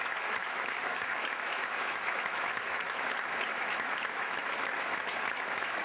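Audience applauding: a dense, steady clatter of many hands clapping after a choral performance.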